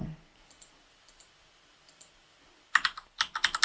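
Typing on a computer keyboard: a few scattered faint keystrokes, then a quick run of keystrokes near the end.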